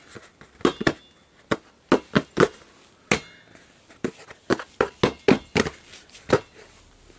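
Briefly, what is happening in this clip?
Hands slapping, catching and handling a basketball: a long run of sharp, irregular pats and smacks of palms on the ball, a few with a short ring. Late on there is a denser flurry of quick touches.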